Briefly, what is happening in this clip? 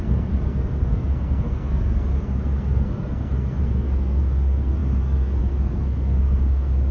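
Steady rush of a shallow river riffle running over rocks, with wind rumbling on the microphone.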